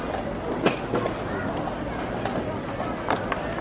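Indistinct voices murmuring, with several sharp clicks. The loudest click comes about a second in and two more near the end, as a wooden chess piece is moved on the board.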